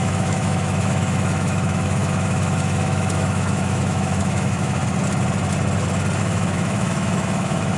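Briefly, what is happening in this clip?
Steady machine drone with a strong low hum and several steady tones above it, unchanging throughout.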